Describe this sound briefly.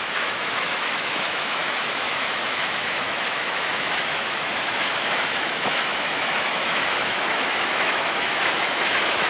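Tiered mountain waterfall.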